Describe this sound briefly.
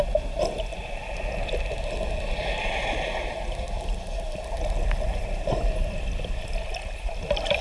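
Sea water heard through an underwater camera: a steady low rush and churn of water, with scattered sharp clicks and a few faint high tones.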